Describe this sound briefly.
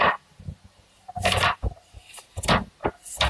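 Pages of a paper notebook being flipped by hand: a run of quick papery rustles and flicks at irregular intervals.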